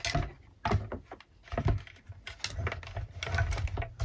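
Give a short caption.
A hand-cranked die-cutting machine being turned to roll a die-and-plate sandwich through it.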